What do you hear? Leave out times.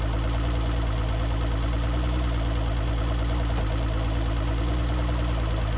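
Mercury Optimax 225 two-stroke V6 outboard idling steadily at an even speed, running on its rebuilt vacuum lift pump.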